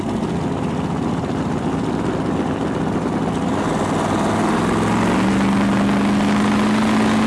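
Drag-race Fox-body Mustang's engine idling at the line, then brought up to a higher, steady engine speed about five seconds in, a little louder.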